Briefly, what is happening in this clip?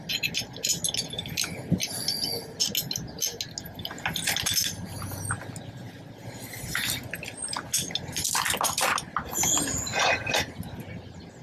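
Metal roof-rack parts being handled.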